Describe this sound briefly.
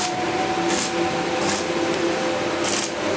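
Stick arc welding on steel bars: a steady frying sizzle from the electrode arc, broken by irregular sharp crackles, with a steady hum underneath.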